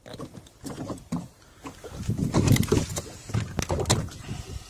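A knife blade scraping and prying at barnacles on a sea turtle's shell: repeated sharp clicks and scrapes, with a louder, duller stretch of handling noise in the middle.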